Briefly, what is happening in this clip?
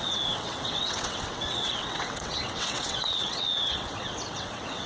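Small birds chirping.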